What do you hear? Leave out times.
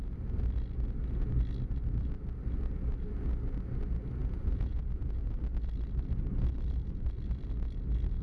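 Car driving at steady speed, heard from inside the cabin: an even, low rumble of engine and tyre noise on asphalt.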